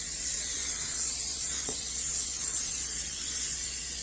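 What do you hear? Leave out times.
Aerosol butter cooking spray hissing steadily from the can as it coats a baking sheet.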